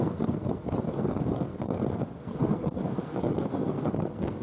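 Wind buffeting the microphone on a rigid inflatable boat running at speed. Underneath are the drone of its twin Suzuki 200 hp outboard engines and the rush of spray off the hull.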